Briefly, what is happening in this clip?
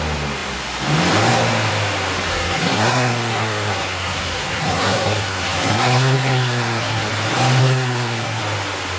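Mercedes-Benz CLA 200's turbocharged four-cylinder engine revved repeatedly while stationary through its stock factory exhaust.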